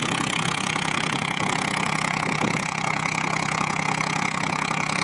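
Boat engine running steadily under a loud, even hiss of wind and water.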